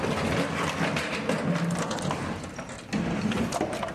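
Wooden shuttering boards being wrenched and broken apart, with a few sharp knocks and clatters over a continuous low, engine-like rumble.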